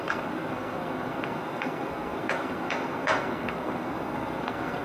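A spoon clinking against a glass mixing bowl while stirring cake batter: a handful of sharp, irregular clinks, the loudest about three seconds in, over a steady background hiss.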